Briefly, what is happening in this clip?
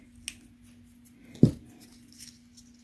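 Small cardstock paper flower being scrunched and crinkled between the fingers.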